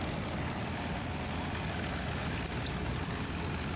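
An engine running steadily, loud and low-pitched.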